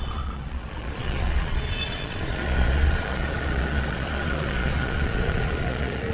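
Vehicle and street-traffic noise heard from inside an SUV's cabin: a steady low engine rumble with a faint, steady high tone running through the middle.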